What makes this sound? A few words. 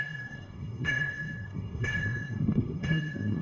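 crossing bell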